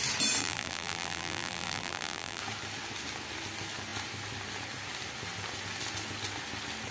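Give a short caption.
Fresh fenugreek leaves frying in oil in a pan with a steady sizzle.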